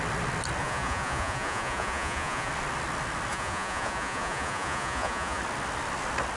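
Steady traffic noise, a dull rumbling road hum, with a few sharp clicks scattered through it and a quick cluster of clicks near the end.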